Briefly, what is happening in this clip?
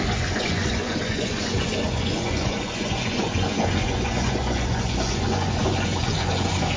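Bath tap running steadily, water pouring into a filling bathtub.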